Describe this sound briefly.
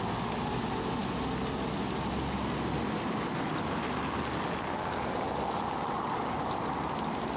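Steady road traffic noise on a city street, with buses and cars running.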